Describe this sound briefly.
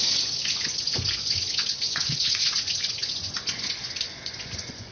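Car wash water spray hissing.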